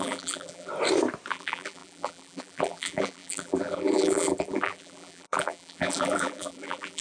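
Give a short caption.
Close-miked eating sounds of a man eating dumpling hot pot.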